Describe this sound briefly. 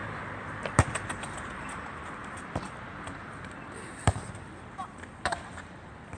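A football being kicked and bouncing on stone paving: a few sharp thuds.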